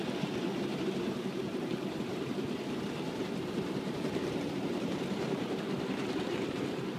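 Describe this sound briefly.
An automatic car-wash machine heard from inside the car: a steady mechanical rumble with water spraying onto the car body.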